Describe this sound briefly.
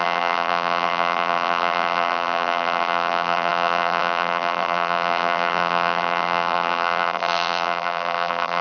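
RC hydraulic model excavator (a 956) running steadily with a constant hum.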